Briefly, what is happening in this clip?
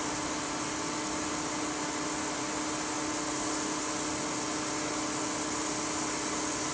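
Steady drone of the barge-loading machinery, with a constant hum, as crushed stone pours off an overhead conveyor into a barge's hold.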